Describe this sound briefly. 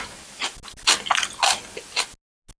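A person chewing crunchy food close to the microphone.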